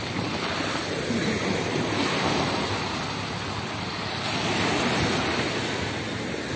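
Sea surf washing onto the beach, a steady rush of breaking waves that swells a little about four and a half seconds in.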